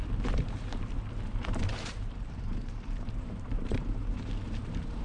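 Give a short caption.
Mountain bike riding over a dirt forest trail: a steady low rumble of wind on the microphone and tyres rolling, broken by sharp rattles and knocks from the bike going over bumps.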